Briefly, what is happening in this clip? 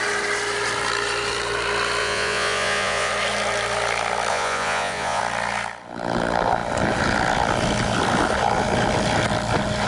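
Light helicopter hovering with a floodlight mast slung on a long line, its rotor and turbine making a loud, steady drone.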